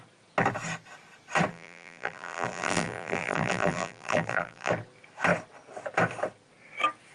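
Plastic washing-machine drain pumps knocked and clattering on a table as they are turned over and set down by hand: a dozen or so sharp, irregular knocks with short pauses between them.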